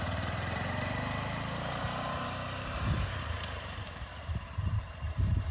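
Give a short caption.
A motorcycle engine running at low speed in a slow, steady putter as the bike rides a tight slow-speed course.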